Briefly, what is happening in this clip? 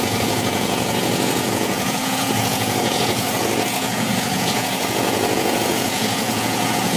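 Electric hand mixer running, its beaters whirring through cream and condensed milk in a stainless steel bowl with a steady motor whine.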